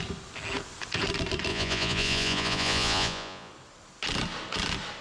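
Makita 18 V cordless impact driver hammering a bolt tight through a wooden post, in bursts: a short burst at the start, a longer rattling run of about two seconds, then two short bursts near the end.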